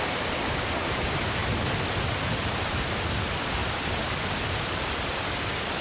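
Steady, even rushing noise of sea surf and wind.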